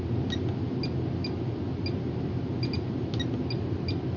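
Radio-control transmitter beeping as its buttons are worked: about ten short, high beeps at an uneven pace, over a steady low hum.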